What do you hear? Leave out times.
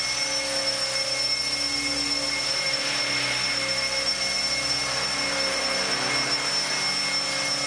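Align T-Rex 600 electric RC helicopter in flight: the steady whine of its brushless motor and gears over the rotor noise.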